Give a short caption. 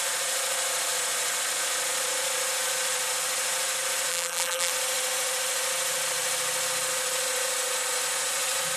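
Boxford Duet CNC lathe running with its spindle turning a workpiece: a steady machine hum with an even whine held at one pitch throughout.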